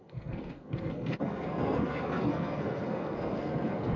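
Road and engine noise heard inside a moving car: a dense, steady rumble that swells louder about a second in, with a few light clicks before it.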